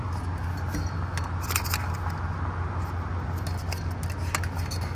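Light clicks and metallic clinks of a Helinox cot's aluminium poles being handled and slid out of the fabric, a few sharper clicks among them, over a steady low hum.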